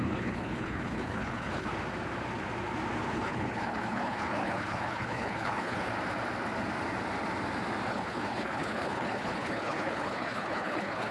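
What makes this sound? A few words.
maize sheller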